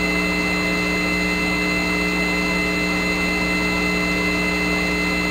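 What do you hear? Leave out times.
Steady electrical hum made of several fixed tones, low and high, over a faint hiss. It is the line noise of an open audio feed between voice calls.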